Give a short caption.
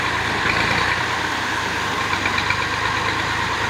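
MF 385 tractor's diesel engine running steadily while its hydraulics tip a trailer load of chopped wheat straw.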